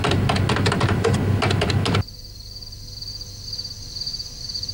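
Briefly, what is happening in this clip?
Fingers typing fast on a beige PC keyboard: two bursts of rapid key clicks.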